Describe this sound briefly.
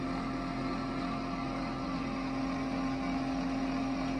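Emco Unimat SL mini lathe running, its 90-watt motor driving the spindle and four-jaw chuck with a brass bar: a steady hum with several higher tones.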